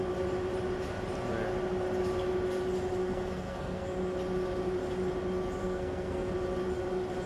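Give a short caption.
Cabin noise of an airport people-mover train running between stations.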